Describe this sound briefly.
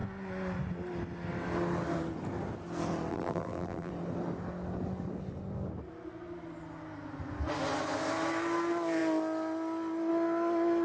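Rally car engines at full throttle on a tarmac special stage, revving hard, with the pitch dropping sharply at each gear change.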